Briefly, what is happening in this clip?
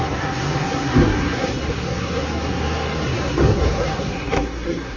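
Front-lift refuse truck running its hydraulics with the engine held at raised revs while the lifted skip empties into the hopper, giving a steady whine.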